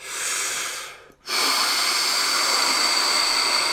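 A man breathing deliberately: a short, softer breath in, then from about a second and a half in a long, steady, louder exhale lasting nearly three seconds. This is a long slow exhale of the kind used to slow the heart rate.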